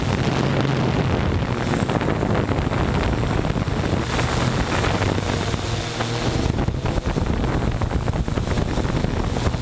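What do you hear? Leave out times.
Mikrokopter multicopter's electric motors and propellers humming steadily, the pitch shifting now and then, heard from the camera on the craft. Heavy wind buffets the microphone in gusts.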